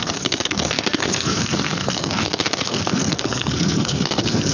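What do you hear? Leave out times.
Riding noise of a moving bicycle: wind on the microphone with a continuous rattle of small clicks as the bike rolls and jolts along.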